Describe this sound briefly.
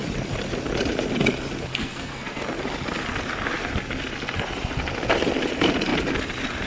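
Mountain bike ridden fast down a dirt forest trail: a steady rumble of the tyres on dirt with frequent rattles and knocks from the bike over roots and rocks, and wind buffeting the microphone.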